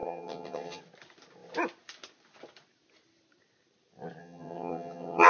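Irish setter giving a long, pitched grumbling growl-howl, a watchdog's warning at something outside the window, then after a pause a second drawn-out one that ends in a loud sharp bark.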